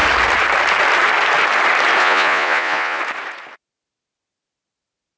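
Audience applauding, fading out about two and a half seconds in and cutting off to silence a little later.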